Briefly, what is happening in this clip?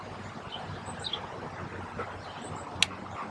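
Garden pump sprayer's wand being worked at a clogged nozzle.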